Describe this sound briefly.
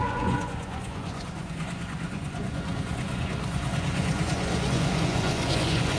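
ALCO 251 diesel engine of a WDM3A locomotive hauling a passenger train, its rumble growing steadily louder as it approaches.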